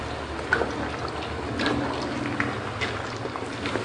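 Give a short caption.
Potato pieces deep-frying in hot ghee in a kadhai: a steady sizzle with scattered sharp crackling pops.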